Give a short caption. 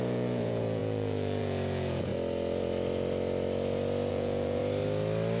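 KTM 990 Super Duke's V-twin engine under hard riding: the pitch climbs under acceleration and falls away again and again, with quick drops and rises at gear changes. Wind rushes over the microphone at the fast moments.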